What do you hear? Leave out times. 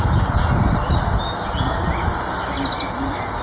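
Small birds chirping in short, scattered calls over a steady outdoor background hiss.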